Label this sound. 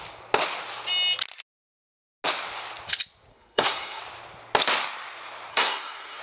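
pistol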